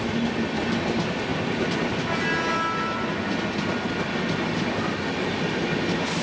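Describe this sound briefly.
Indian Railways passenger coaches running past at speed: a steady, loud noise of steel wheels on rail, with rapid clicks as the wheels pass over rail joints.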